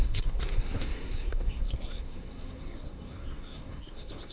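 Insects chirping in the grass: trains of quick, evenly spaced, high-pitched pulses, with a few sharp clicks near the start and low wind rumble underneath.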